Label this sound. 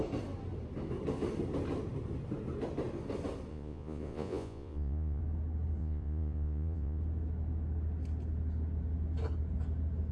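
train interior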